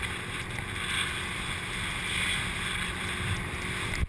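Water rushing under an inflatable tube towed at speed behind a boat, with wind buffeting the microphone. A single sharp thump comes a little past four seconds in.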